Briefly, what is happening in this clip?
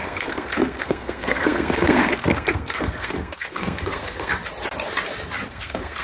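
Two pigs eating pelleted feed and corn from a rubber feed pan: a steady run of irregular crunching and chewing as they nose through the grain.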